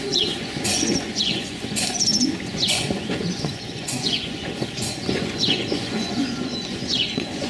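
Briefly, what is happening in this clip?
Birds chirping outdoors: many short, high, falling chirps at an irregular pace, over a faint low murmur.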